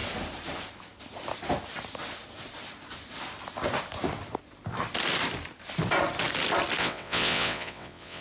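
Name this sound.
rustling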